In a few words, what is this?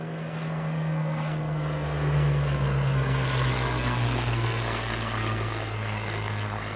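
propeller aircraft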